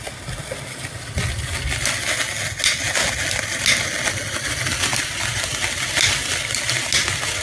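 Cake sparklers fizzing and crackling as they burn, with several sharp clicks at irregular moments.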